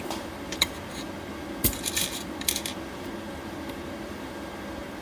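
Laparoscopic graspers clicking and tapping as they pick beads from a small dish: a sharp click about a second in, the loudest just before two seconds, then a quick cluster of light clicks, over a faint steady hum.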